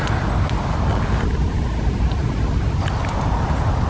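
Small wood fire of sticks burning, with a few sharp crackles over a steady low rumble of breeze on the microphone.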